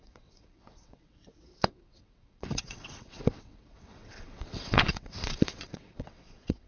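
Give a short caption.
Handling noise from a Canon AV-1 35mm SLR and its lens: scattered clicks and scraping, rustling noises.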